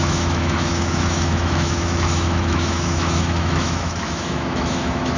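Pipeline milking machine running on a dairy cow: a steady drone from the vacuum system, with a faint hiss pulsing about twice a second from the pulsator. The low drone eases about three and a half seconds in.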